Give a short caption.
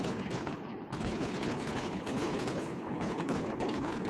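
Aerial fireworks shells bursting in rapid succession, a dense, very loud string of bangs and crackles.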